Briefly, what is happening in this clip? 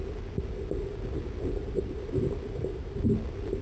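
Muffled underwater sound picked up by a submerged point-and-shoot camera's microphone: a dull low rumble with scattered clicks and knocks from water and handling.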